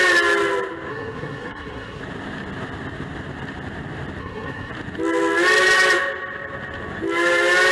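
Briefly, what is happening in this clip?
Steam locomotive's multi-toned whistle blowing a long-long-short-long signal, the pattern sounded for a grade crossing, over the steady rumble of the moving train.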